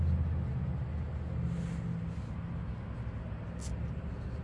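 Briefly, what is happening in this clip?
Sharp knocking at a Cadillac's exhaust pipe as it is handled from underneath, in three quick runs of about four to eight knocks each, over a steady low hum.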